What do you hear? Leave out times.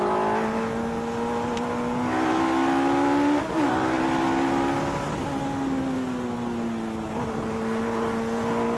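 Westfield Megabusa's Suzuki Hayabusa inline-four motorcycle engine, heard from the open cockpit, pulling hard and easing off. Its pitch climbs and falls through long stretches, with brief sharp breaks several times at gear changes.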